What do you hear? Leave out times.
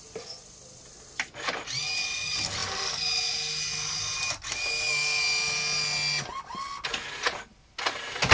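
Pioneer CLD-2950 LaserDisc player's mechanism running: clicks.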